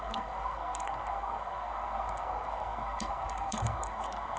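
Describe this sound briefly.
Lock pick working the pins inside a brass Yale pin-tumbler cylinder: small, sharp metallic clicks at irregular intervals.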